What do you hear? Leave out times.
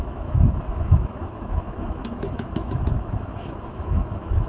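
Uneven low rumble with scattered small clicks and taps.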